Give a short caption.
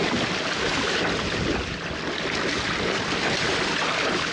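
Water splashing and rushing along the hull of a small sailboat moving through choppy water, with wind buffeting the microphone.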